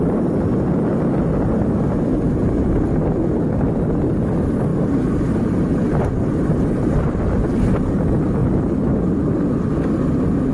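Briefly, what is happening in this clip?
Steady rumble of wind buffeting the microphone over a moving motorcycle's running engine and tyres on a paved road.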